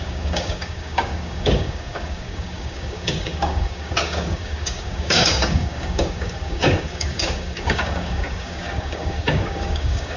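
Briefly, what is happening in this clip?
A steel pry bar clinking and knocking against the front suspension as a stuck part is worked loose.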